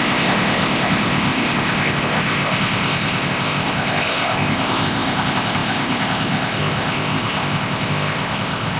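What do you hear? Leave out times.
Gasoline engine of a Norwood Frontier OS-27 manual bandsaw mill running steadily under load while its band blade cuts lengthwise through a log as the head is pushed along the track.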